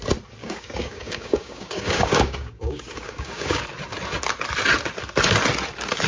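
A cardboard box being handled with scattered clicks and scrapes, then a plastic bag of pink rock-salt crystals crinkling as it is picked up and squeezed, most densely a little past the middle.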